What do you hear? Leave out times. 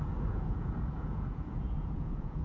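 Road traffic heard from inside a moving car's cabin: a steady low engine and tyre rumble.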